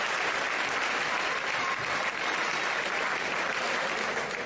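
Hall audience applauding, a steady dense clatter of many hands that dies away near the end.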